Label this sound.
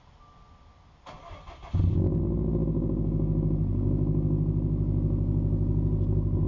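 car exhaust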